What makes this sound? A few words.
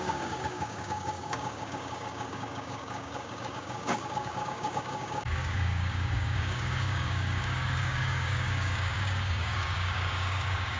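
snowmobile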